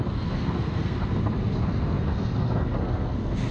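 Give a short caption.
Sport motorcycle engine running as it filters through motorway traffic, under heavy wind buffeting on the rider's camera microphone.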